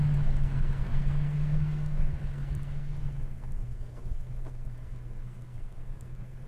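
Dacia Duster 1.3 TCe engine droning steadily as the car pulls away up a snowy track, the drone fading and dropping slightly in pitch about three and a half seconds in. A steady crackling hiss runs underneath.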